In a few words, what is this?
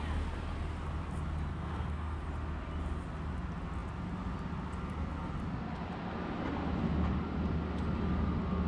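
machinery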